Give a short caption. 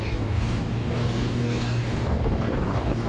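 Jet ski (Yamaha WaveRunner) running at speed: a steady low engine drone under wind buffeting the microphone and water noise.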